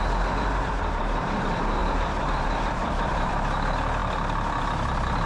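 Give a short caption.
Cummins N14 inline-six diesel engine running steadily just after being started on its newly replaced starter.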